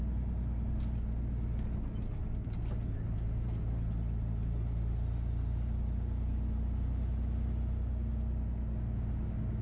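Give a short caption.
Loaded dump truck's diesel engine running steadily on the move, with road noise, heard from inside the cab.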